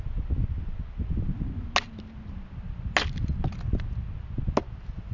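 Hatchet splitting firewood on a wooden chopping block: four sharp chopping strikes, the loudest a little past two and a half seconds in, with lighter knocks of wood pieces between them, over a low rumble.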